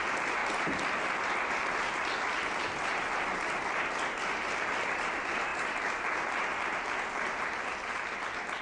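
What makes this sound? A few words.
applause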